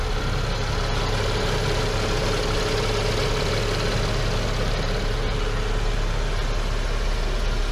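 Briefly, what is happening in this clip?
Cadillac CT6 engine idling steadily, growing gradually louder as the microphone moves in through the open door into the cabin.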